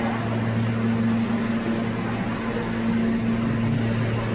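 An R160 subway car standing at the platform, giving off a steady low electrical hum from its onboard equipment, with no rise or fall in pitch.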